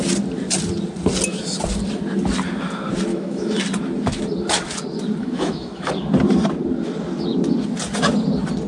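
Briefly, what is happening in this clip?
Plastic clicks and knocks from a new wiper scuttle panel being pressed onto the car's scuttle.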